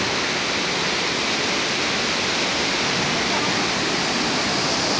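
Whitewater of the Breitach river rushing through a narrow rock gorge: a steady, loud, even rush of falling water.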